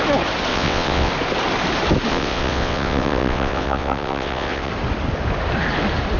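Whitewater river current rushing steadily over a rapid, with wind buffeting an action-camera microphone.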